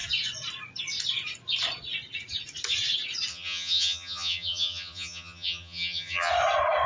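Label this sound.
birds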